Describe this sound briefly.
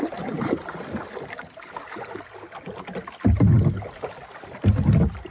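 Wooden canoe being paddled across calm water: paddle strokes and water moving along the hull, with irregular low thumps now and then.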